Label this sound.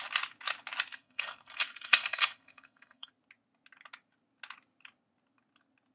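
Rubik's cube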